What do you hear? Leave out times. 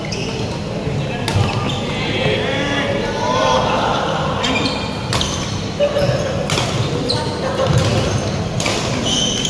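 Badminton rackets striking a shuttlecock during a doubles rally.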